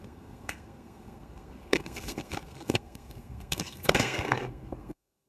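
Handling noise: a single click, then a cluster of sharp clicks, knocks and rustling over a low steady background, before the sound cuts off abruptly to dead silence about four and a half seconds in.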